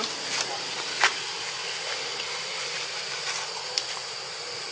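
Steady, even background hiss of outdoor ambience, with a few short soft clicks, the clearest a little over a second in and another near four seconds.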